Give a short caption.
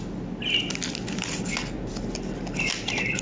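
Light clicks and taps from handling a phone camera and the classroom materials as it is moved across the table, with a few short high chirps in the background.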